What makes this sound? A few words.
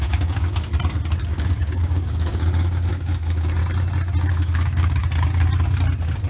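race car engine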